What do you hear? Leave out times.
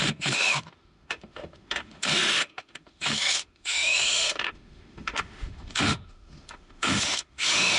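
Hand tools clinking and knocking against the car's metal parts as work goes on at the crankshaft pulley and accessory belt, in scattered sharp clicks with a few brief squeaks.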